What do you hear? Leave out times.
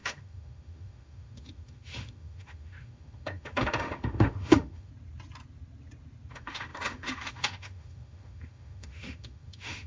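12 V batteries being handled and slid into a metal battery tray: scattered clicks, knocks and scraping, in short clusters.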